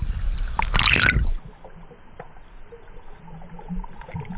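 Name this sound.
underwater splashing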